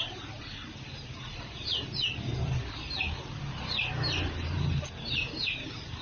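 A small bird calling from the tree with short, high chirps that slide downward, often in pairs, repeated every second or so, over a low hum that stops about five seconds in.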